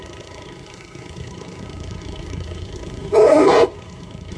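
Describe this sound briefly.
Nathan K5LA five-chime air horn, a 1977 ex-Amtrak FL9 'Bigtag Corker', sounding its chord.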